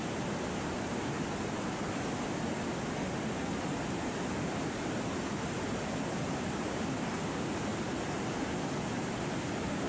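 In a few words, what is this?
weir overflow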